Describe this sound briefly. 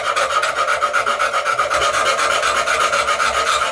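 Hand file worked across the rusty steel arm of old pliers held in a vise, taking it down to bare metal.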